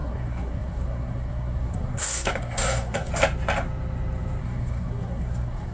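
Brass letter stencils being handled and swapped: a short run of clattering and scraping, about a second and a half long, starting about two seconds in, over a low steady hum.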